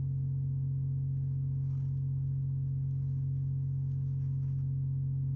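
Steady low drone of ship's machinery, holding a few constant tones without change.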